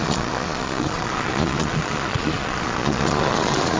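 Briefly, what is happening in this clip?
Heavy rain falling as a dense, steady hiss.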